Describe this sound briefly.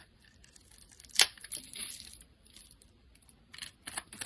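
A metal blade scraping and shaving a bar of soap into crumbles and flakes, a string of crisp scraping strokes.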